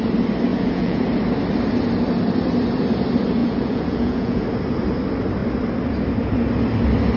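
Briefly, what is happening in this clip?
A Penang Hill Funicular Railway car running on its rails as it passes below and moves off down the hill.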